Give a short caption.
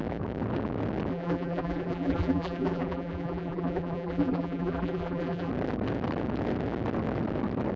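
Loud, steady wind noise buffeting the microphone of a camera on a racing bicycle travelling at about 35 mph.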